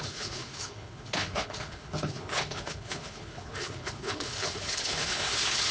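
Cardboard box and packing being handled: a few sharp knocks and paper rustles, then the crinkling of bubble wrap as a wrapped part is lifted out of the box near the end.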